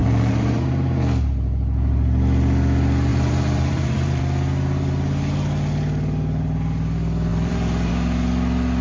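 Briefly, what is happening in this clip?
Motor vehicle engine running under way.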